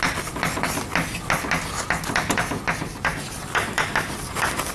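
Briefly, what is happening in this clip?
Chalk writing on a blackboard.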